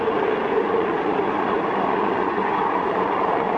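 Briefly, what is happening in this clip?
Aircraft engine running with a steady drone.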